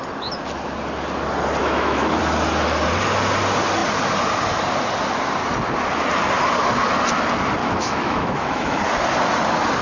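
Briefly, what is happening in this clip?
Road traffic.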